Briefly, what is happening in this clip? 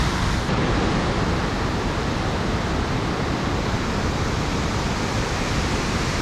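Kegon Falls, a tall plunge waterfall, sending up a loud, steady rush of falling water.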